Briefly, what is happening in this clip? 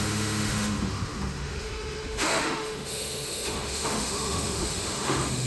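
Grain weighing and vacuum packing machine running.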